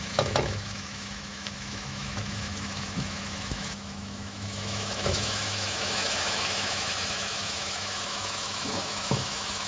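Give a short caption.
Diced potatoes and onions frying in oil in a metal pot, sizzling steadily, with a spoon scraping and knocking against the pot as they are stirred.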